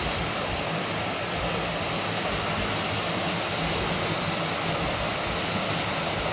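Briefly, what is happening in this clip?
Airbus A320 jet engines running.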